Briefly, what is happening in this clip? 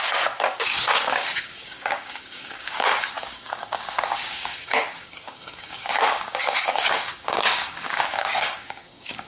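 Cardboard packaging handled close to the microphone: the box slides, its flaps open, and card creases and crinkles in irregular bursts with sharp little clicks and short pauses.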